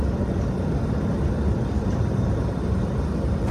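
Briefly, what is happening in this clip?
Freight train passing at speed, heard from inside a car as a steady low rumble.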